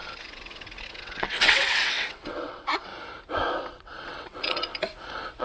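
A person breathing hard with a steady rhythm of breaths about once a second. A longer, higher hiss of breath comes about one and a half seconds in.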